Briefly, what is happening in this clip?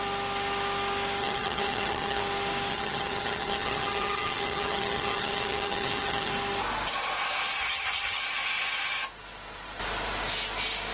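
A CNC mill's 4.5 kW BT30 spindle running with a steady whine as an endmill machines a thin aluminium plate.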